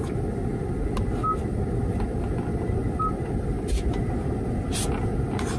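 Two short, high confirmation beeps from the Kia Stinger's infotainment touchscreen as menu items are tapped, about a second and a half apart, over a low steady room hum. A soft knock about three and a half seconds in is the loudest sound, and there are a few faint clicks.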